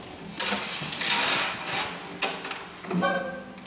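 Handling noise of an acoustic guitar being picked up and settled on a player's lap: a couple of sharp knocks and some rustling, then a brief ring from the strings near the end.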